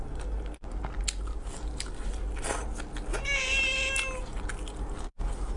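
Close-miked eating sounds of french fries and fried chicken: scattered crisp bites and chewing clicks over a low steady hum. About midway a single high, meow-like call sounds for about a second. The sound cuts out briefly twice.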